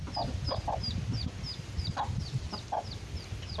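A hen clucking softly among rapid high peeps from a duckling, each peep falling in pitch, about three a second. The hen appears to be mothering ducklings she has adopted.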